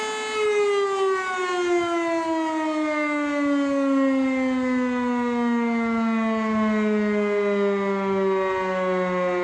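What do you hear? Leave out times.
E57 motor-driven civil defence siren winding down with a steadily falling pitch.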